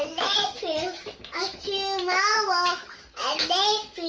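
A young child's high voice singing, the words not clear.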